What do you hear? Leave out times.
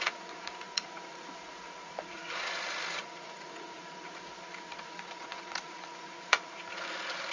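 Brother household sewing machine stitching through thick nylon strap webbing in several short runs, with sharp clicks between the runs.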